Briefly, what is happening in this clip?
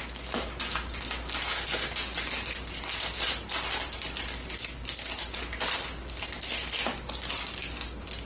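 Plastic fruit snack pouches crinkling and being snipped open with scissors, one after another: a continuous crackle of handled wrappers broken by many quick sharp snips.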